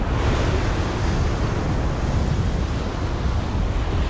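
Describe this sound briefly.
Wind noise from airflow buffeting a camera microphone during paraglider flight.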